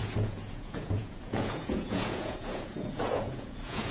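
Plastic wrapping crinkling, with irregular light knocks, as the bagged induction cooktop is handled on a wooden desk.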